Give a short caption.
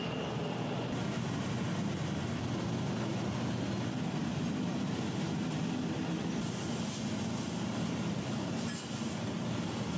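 Steady, loud low roar of a busy noodle-shop kitchen around a steaming noodle boiler, with a few sharp metal clinks from the strainer baskets and ladle.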